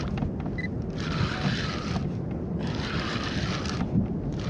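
Wind rumbling on the microphone over open sea, with a hissing wash that swells and fades about every second and a half, and one sharp knock about four seconds in.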